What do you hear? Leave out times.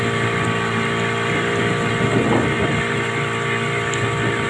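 Motorboat engine running steadily with a constant hum, over the rush of water and wind.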